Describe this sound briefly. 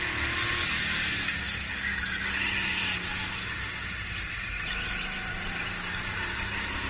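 Rental go-kart engine running under load through a lap, its pitch rising and falling again and again as the driver accelerates and lifts for the corners.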